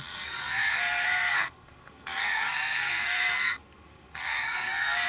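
A cow dog toy's built-in moo sounding three times, each moo about a second and a half long with short gaps between. A brief low thump comes right at the start.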